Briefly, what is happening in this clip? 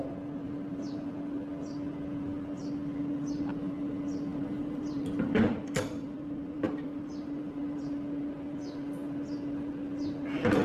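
A metal spoon and glass jar giving sharp clinks and knocks against dishes and a steel counter: a few single knocks.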